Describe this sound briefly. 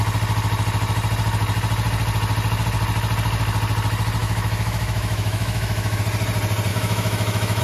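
Yamaha YZF-R25 (2020) 249 cc parallel-twin with an aftermarket muffler: a click as the ignition key is turned and a faint hum of the fuel pump priming.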